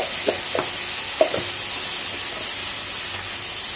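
Sliced potatoes, onions and capsicum sizzling in oil in a nonstick frying pan, with a few short knocks and scrapes of the spatula against the pan in the first second and a half.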